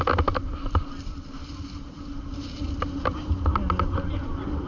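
Dirt bike engine running steadily with a buzzing hum, with a few short clicks or knocks scattered through, most at the start and between three and four seconds in.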